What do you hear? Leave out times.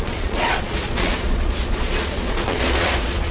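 Clothing fabric rustling and brushing close to the microphone, with scattered soft clicks and knocks over a low steady hum.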